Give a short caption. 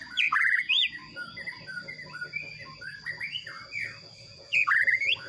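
White-rumped shama (murai batu) singing.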